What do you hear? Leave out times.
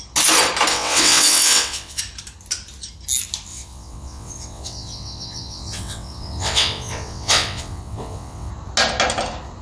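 Metal hand tools clinking and clattering while bolts are fitted on a tractor.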